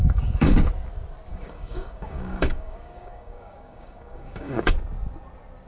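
Three sharp clunks of a car's body and fittings being handled, the loudest about half a second in and two lighter ones about two and four seconds later, over a low rumble.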